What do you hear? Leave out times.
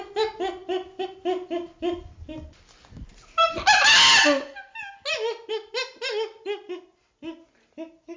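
A chimpanzee calling.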